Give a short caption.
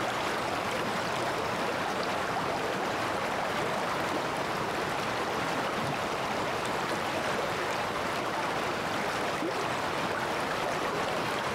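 Steady hiss of water circulating in a reef aquarium, with a few faint ticks through it.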